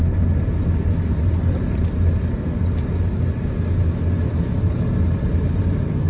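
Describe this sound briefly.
Scania K230UB bus's five-cylinder diesel engine and ZF gearbox, heard from inside the passenger cabin under way.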